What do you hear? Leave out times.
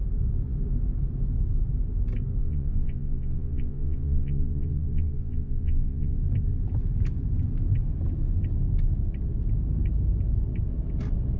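Suzuki Hustler driving on a road, heard from inside the cabin: a steady low rumble of engine and tyre noise.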